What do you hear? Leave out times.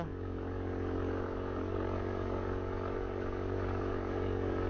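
Motorstar Easyride 150N scooter's GY6-type 150cc single-cylinder engine running hard at a steady, unchanging pitch while pulling up a very steep climb.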